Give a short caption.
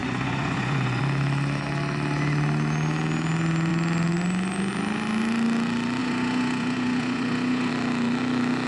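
Pro street diesel Chevrolet Silverado pickup making a full-throttle pull on a weight-transfer sled.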